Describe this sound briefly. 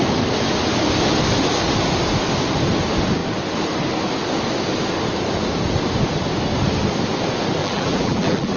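Ocean surf churning and washing against the inlet's rock jetty and concrete breakwater blocks, rising and falling in surges, with wind buffeting the microphone.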